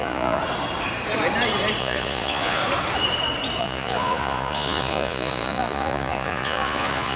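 Busy badminton hall ambience: people talking over sharp, scattered hits of rackets on shuttlecocks and brief high squeaks of shoes on the court floor, all echoing in the large hall.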